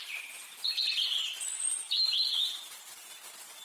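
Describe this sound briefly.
Recorded songbird calls: chirps and trills with a short held whistle.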